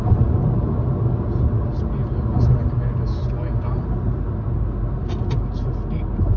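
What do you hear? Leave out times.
Car interior road noise at highway speed of about 100 km/h: a steady low rumble, with a few faint light clicks and rattles scattered through.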